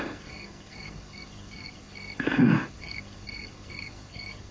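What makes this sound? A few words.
cricket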